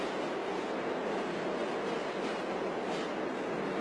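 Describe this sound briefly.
New York City subway train running through the station.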